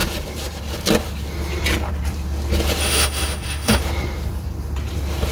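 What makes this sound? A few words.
hand tools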